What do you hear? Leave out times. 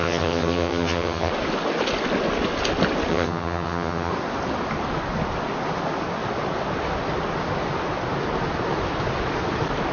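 Shallow mountain river rushing over rocks, a steady wash of water.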